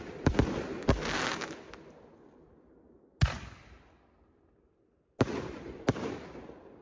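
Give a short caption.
6-inch canister firework shells bursting in the sky one after another: a long run of sharp reports, each trailing off, some in quick doubles and clusters.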